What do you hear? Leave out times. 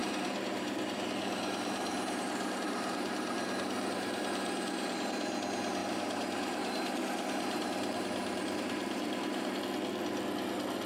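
Bandsaw running steadily, its blade sawing a tapered cut through a small wooden block.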